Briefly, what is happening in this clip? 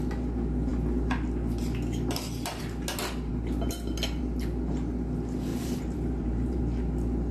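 Spoons and forks clinking and scraping on plates as several people eat: a string of short, irregular clicks over a steady low hum.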